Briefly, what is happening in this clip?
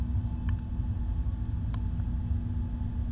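Inside the cabin of an Airbus A350 taxiing on its Rolls-Royce Trent XWB engines: a steady low rumble with a few steady hum tones running through it, and a few faint clicks.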